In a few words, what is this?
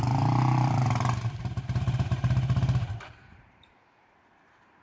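ATV engine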